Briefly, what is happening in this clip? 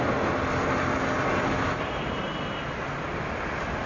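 Motorcycle riding through city traffic: a steady rush of wind and road noise over the low hum of the bike's engine, with other traffic around.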